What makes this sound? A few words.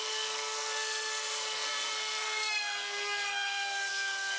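router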